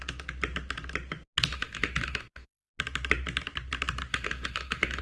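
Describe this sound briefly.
Continuous typing on a 67% mechanical keyboard with lubed and filmed Gateron Brown tactile switches, Akko Wave ASA-profile keycaps and an EVA-foam-dampened case: a dense stream of keystrokes broken by a few short pauses.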